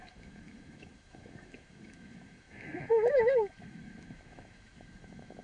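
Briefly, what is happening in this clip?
Underwater sound from a diver's camera.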